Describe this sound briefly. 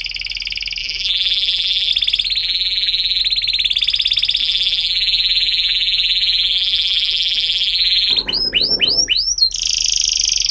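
Domestic canary singing.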